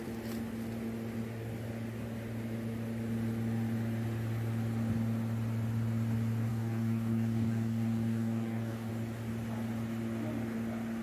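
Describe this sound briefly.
Steady low machinery hum holding one pitch with overtones, rising and falling a little in loudness.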